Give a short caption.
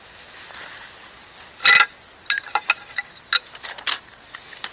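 Cut wooden poles knocking and clattering against each other as they are handled and laid out on the forest floor: a run of sharp hollow knocks, some with a brief ringing pitch, the first the loudest.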